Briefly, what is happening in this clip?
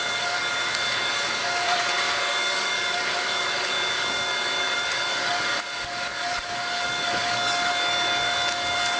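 Washing machine wash motor, freshly restored after rust removal, running under power with a steady whine, dipping briefly a few times.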